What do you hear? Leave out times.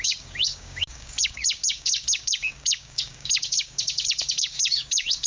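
Bar-winged prinia (ciblek) singing.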